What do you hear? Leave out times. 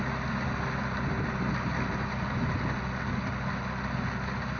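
Shibaura V52F tractor's 52-horsepower four-cylinder diesel engine running steadily under load while driving a rear rotary tiller through wet rice-field mud.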